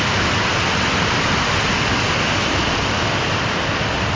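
Steady rushing of a small creek waterfall spilling over and beside a low concrete dam.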